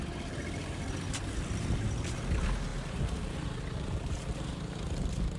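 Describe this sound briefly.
Steady outdoor street noise dominated by an uneven low rumble, with a few faint clicks.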